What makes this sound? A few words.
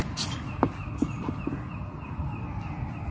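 cricket ball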